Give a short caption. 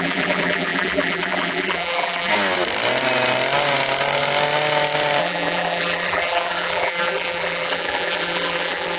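Oshima 2PS earth auger's 54 cc two-stroke petrol engine running loud as its 100 mm bit drills into hard, stony soil.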